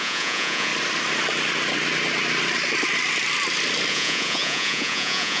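Outdoor background noise: a steady hiss that slowly swells and then eases off again, with a few faint ticks.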